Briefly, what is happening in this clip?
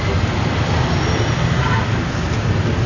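Steady street traffic noise: a constant low rumble of passing road vehicles.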